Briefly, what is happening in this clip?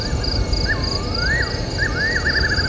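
Night bush ambience.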